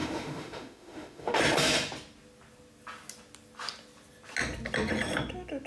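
Cookware being handled on a kitchen counter: a run of separate knocks and scrapes, the loudest clatter about one and a half seconds in, with more handling noise from about four and a half seconds.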